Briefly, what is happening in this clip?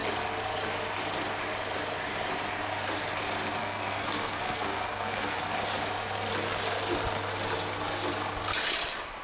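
Home-made power hacksaw running, driven by a small electric motor through a worm-drive gearbox from a British Thompson-Houston washing machine. It gives a steady mechanical hum.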